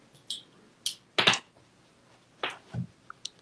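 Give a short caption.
Chewing close to the microphone: a string of irregular sharp clicks and smacks.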